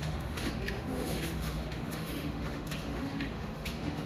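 Close-up eating sounds of people chewing by hand-fed mouthfuls: scattered soft wet clicks and mouth smacks, over a low steady hum.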